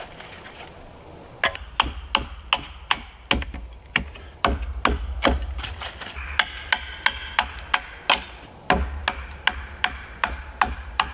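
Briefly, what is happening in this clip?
A knife being batoned through small sticks with a wooden baton, splitting them into kindling.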